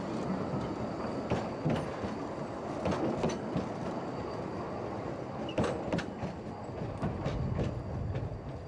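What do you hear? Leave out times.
Narrow-gauge steam train pulling out.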